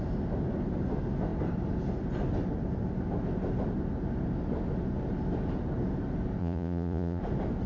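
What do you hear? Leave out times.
Diesel railcar of the non-electrified Kururi Line, heard from inside the cabin: a steady low engine drone and wheel-on-rail rumble while the train runs at speed.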